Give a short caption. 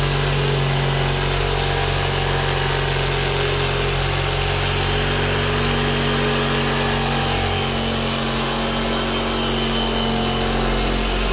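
Porter-Cable jigsaw cutting through the top of a plastic 55-gallon drum.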